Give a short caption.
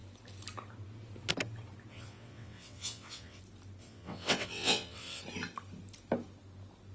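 Metal spoon and fork clinking and scraping against a glass dish and a foil tray of rice, in scattered light clicks, over a faint steady low hum.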